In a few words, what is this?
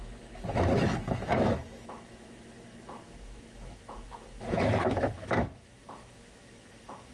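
paper card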